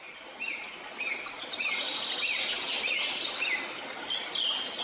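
Birds singing over a steady rush of flowing stream water, fading in at the start. One bird repeats a short rising-and-falling chirp six times, about every half second, and a different call follows near the end.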